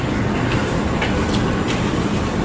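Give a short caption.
Fingers mixing rice with curry on a steel plate, with soft wet squishing.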